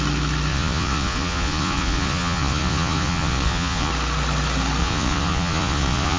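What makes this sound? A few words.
sawmill engine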